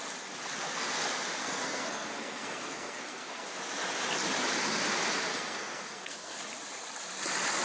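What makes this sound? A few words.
waves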